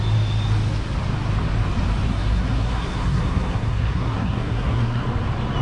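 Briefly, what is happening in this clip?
Busy city street traffic.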